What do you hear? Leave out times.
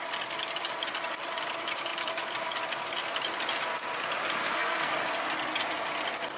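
Motorised charcoal rotisserie running: a steady mechanical hum from the drive that turns the chain-linked spits, with faint regular ticking.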